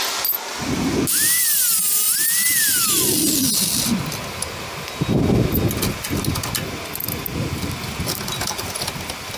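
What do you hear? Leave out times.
Reciprocating saw (Sawzall) cutting through rusted-on bolts on the truck's shock absorber mounts. It runs in stops and starts.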